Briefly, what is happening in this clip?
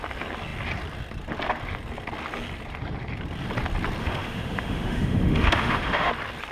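Mountain bike descending a rocky trail: wind buffeting the microphone over the rumble of tyres on rock and dirt.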